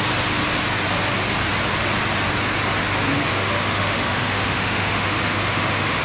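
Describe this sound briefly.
Heavy rain pouring down on a road and the roof overhead, a steady, even hiss.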